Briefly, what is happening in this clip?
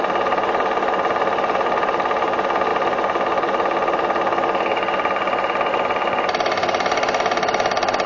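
Film projector running.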